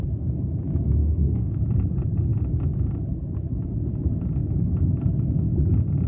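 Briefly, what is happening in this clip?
Steady low rumble of a car's engine and tyres on the road, heard from inside the cabin while riding.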